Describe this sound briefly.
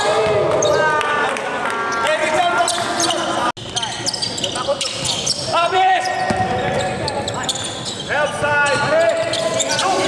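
Live court sound of a basketball game: a ball bouncing on the hardwood floor, with players' indistinct shouts and calls.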